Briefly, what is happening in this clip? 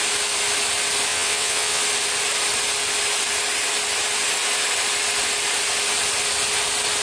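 Electric drill spinning a wire brush against a motorcycle engine's piston crown, scrubbing off carbon deposits.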